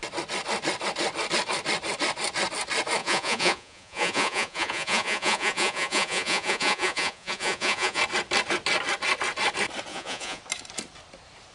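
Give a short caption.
Wood being sawn by hand.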